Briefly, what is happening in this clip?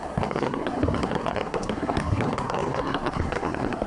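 Aerial firework shells bursting one after another, a dense run of booms and crackle with many bursts in quick succession.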